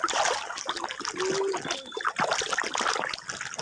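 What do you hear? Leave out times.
A dense mass of hybrid magur (walking catfish) thrashing at a pond's surface: continuous, irregular splashing and sloshing of water.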